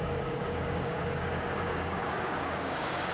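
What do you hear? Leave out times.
Norfolk Southern diesel-electric locomotive idling with a steady engine hum.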